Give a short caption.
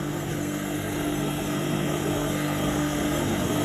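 A four-head CNC wood router runs with a steady machine hum and a low, constant tone, growing steadily louder.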